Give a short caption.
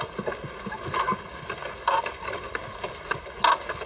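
Horses' hooves clip-clopping.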